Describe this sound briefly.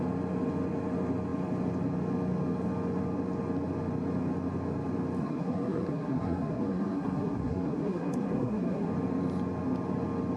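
Cabin noise inside a CRJ-900 regional jet while it taxis: the rear-mounted GE CF34 turbofans running as a constant hum with several steady tones.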